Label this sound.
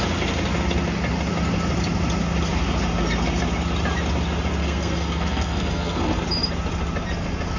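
bulldozer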